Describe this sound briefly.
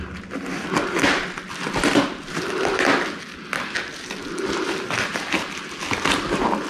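Pink plastic bubble wrap around a package being cut with scissors and pulled apart by hand, crinkling and crackling in irregular bursts.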